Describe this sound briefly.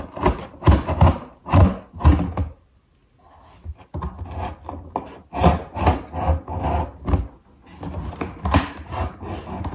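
A cardboard shipping box being cut open with scissors and unpacked: irregular knocks and thunks as the box and its contents are handled, with rustling and scraping in between.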